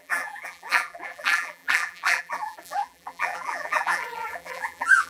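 A litter of Shar-Pei puppies yipping and whimpering: many short, high calls in quick succession, some sliding up and down in pitch.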